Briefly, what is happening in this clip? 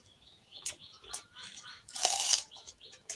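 Close-up mouth and hand sounds of eating rice and vegetable curry by hand: fingers squishing rice against a steel plate, chewing and lip smacks, many small clicks.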